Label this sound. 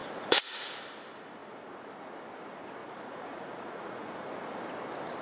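air rifle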